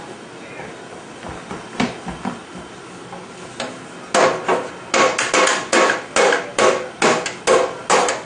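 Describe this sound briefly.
Metal stock pot struck from inside by a toddler's utensil: ringing metallic clanks.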